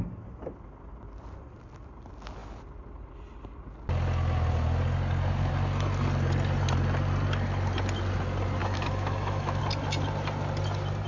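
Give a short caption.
Komatsu D31P bulldozer working with its diesel engine running.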